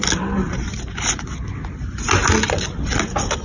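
Flat paperboard packaging boxes being handled: card rustling and snapping as one is drawn from a stack and folded along its creases, with two sharp snaps close together a little past halfway.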